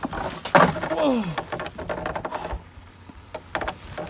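Salmon-ladder bar knocking against the wooden rungs of a pole-mounted ladder as it is jumped up: one loud knock about a second in, then a short grunt falling in pitch. A few lighter knocks come near the end, then another loud knock.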